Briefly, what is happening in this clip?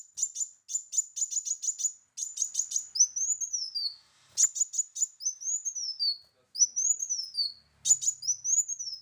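Male kolibri wulung, a sunbird, singing.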